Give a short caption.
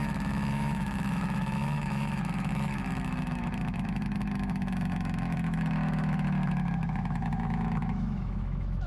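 Arctic Cat snowmobile engines running on a truck-bed deck, revving up and down in repeated swells as the sleds are maneuvered, over a steady low engine drone.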